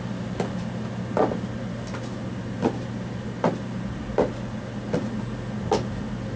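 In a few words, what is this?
kitten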